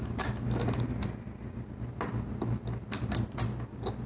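Irregular light clicks and taps from fingers working rubber bands on a plastic loom, looping bands over its pegs.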